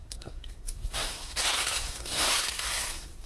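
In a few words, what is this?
footsteps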